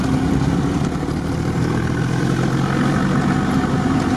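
A vehicle's engine running steadily under way, heard from inside the cabin, with tyres hissing on a wet road.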